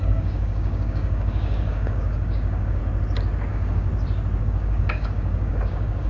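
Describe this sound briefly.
Petrol dispenser running as fuel is pumped into a motorcycle's tank: a steady low hum.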